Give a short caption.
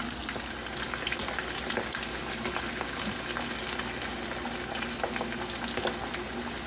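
Two eggs frying in hot fat in a nonstick skillet.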